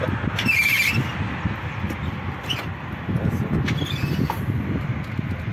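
A brief high-pitched squeak about half a second in, followed by uneven low rumbling.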